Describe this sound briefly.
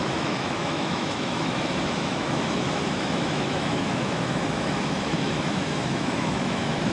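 Airbus A350-900's Rolls-Royce Trent XWB jet engines running at taxi idle as the airliner rolls slowly across the apron: a steady rushing noise.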